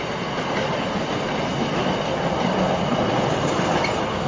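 Intermodal freight train's container wagons rolling steadily past: an even noise of wheels on rail, with a few faint clicks.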